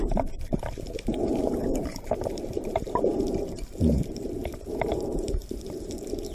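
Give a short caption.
Muffled underwater sound heard through a camera housing: water churning and gurgling around the camera.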